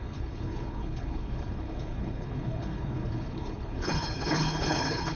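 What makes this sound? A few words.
tram bell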